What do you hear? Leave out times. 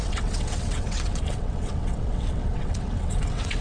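Close-miked chewing of a carne asada taco: small wet clicks and smacks scattered all through, over a steady low hum.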